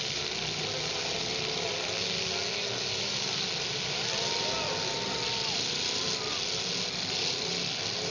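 Several demolition derby cars' engines running together as the cars shove into one another, a steady loud din with crowd voices mixed in.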